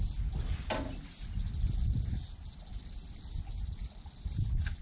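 Insects chirring in a steady, high, finely pulsing chorus, with irregular low rumbles and a thump near the end.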